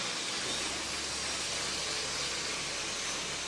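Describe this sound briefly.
Steady, loud hissing noise of metalworking, from arc welding and grinding on steel frames.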